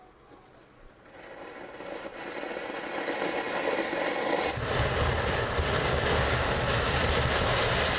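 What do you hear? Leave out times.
Flower-pot firecracker (ground fountain) burning with a loud, steady hiss as it sprays sparks onto a padlock.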